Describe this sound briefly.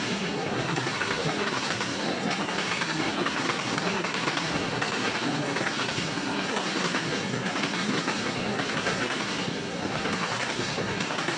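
CN freight train's tank cars and covered hoppers rolling past close by, a loud, steady rumble with the wheels clicking over the rail joints.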